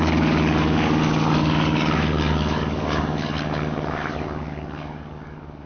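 A steady engine drone with a hiss over it. It starts abruptly and then slowly fades away.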